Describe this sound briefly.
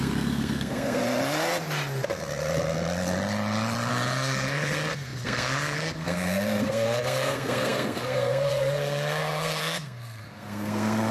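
Tractor's turbocharged Volvo engine revving hard over and over, its pitch climbing and dropping with each rev. It comes in several spliced runs that break off suddenly.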